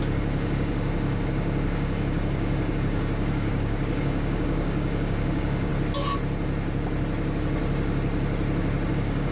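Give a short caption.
Steady, loud mechanical hum of a running fan or motor, with a handful of light clicks and taps of kitchen utensils scattered through it.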